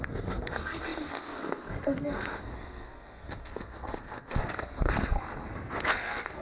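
Wind rumbling on the microphone, with a few sharp handling knocks about four and a half and five seconds in, and brief bits of voices.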